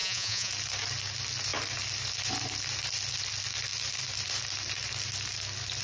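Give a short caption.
Chopped onions sizzling steadily in hot oil in a kadai, fried until they start to brown, with a few brief clicks.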